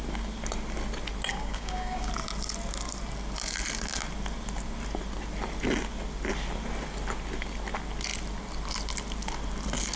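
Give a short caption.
Crunchy fried chicken drumstick being bitten and chewed: crisp crunches of the coated skin come in clusters, with softer chewing between.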